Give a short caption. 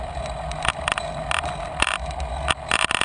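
Bicycle riding over a bumpy dirt-and-grass track: constant dense rattling and knocking from the bike over the rough ground, with tyre noise underneath.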